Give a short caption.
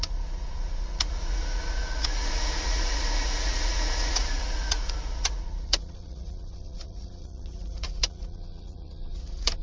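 Volkswagen Polo interior: a steady low hum of the car running.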